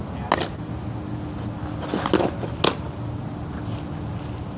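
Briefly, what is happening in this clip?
Softball smacking into leather fielding gloves: pitches popping into the catcher's mitt and the ball being caught back in the pitcher's glove.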